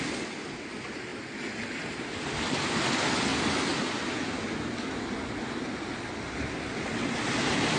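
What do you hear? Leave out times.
Small waves of the Mediterranean Sea washing onto a sandy beach.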